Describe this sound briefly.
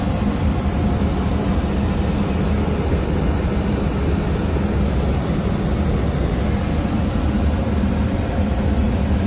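Steady in-flight airliner cabin noise inside the lavatory.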